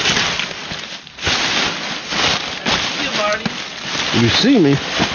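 Plastic trash bags, paper and packaging rustling and crinkling as hands dig through a dumpster, with a brief pause about a second in. A short vocal sound comes near the end.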